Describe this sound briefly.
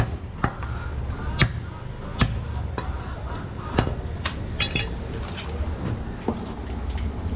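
A heavy cleaver chops goat meat and bone on a wooden butcher's block, sharp knocks at irregular intervals.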